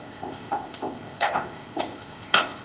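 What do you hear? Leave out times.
Wooden spatula knocking and scraping in a non-stick kadai as whole spices fry in hot mustard oil, with a faint sizzle and scattered clinks and knocks of kitchen utensils.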